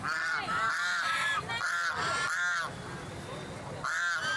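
Domestic geese honking loudly, a run of repeated honks over the first three seconds and another pair near the end.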